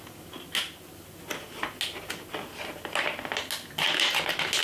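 Plastic seasoning pouch crinkling and rustling as it is shaken and handled, with scattered sharp clicks and a denser burst of crinkling near the end.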